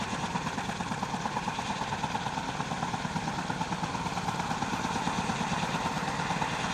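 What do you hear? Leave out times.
Unmanned Kaman K-MAX helicopter hovering with a sling load. Its intermeshing twin rotors beat in a fast, steady chop over the steady whine of its turboshaft engine.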